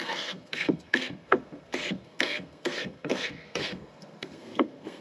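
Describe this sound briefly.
Chef's knife cutting potatoes on a wooden cutting board.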